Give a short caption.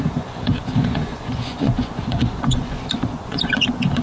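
Mountain bike rolling over a rough gravel trail.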